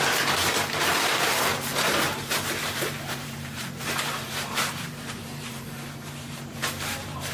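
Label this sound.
paper napkin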